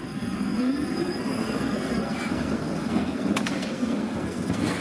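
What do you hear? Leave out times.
A tram passing close by and pulling away across a junction.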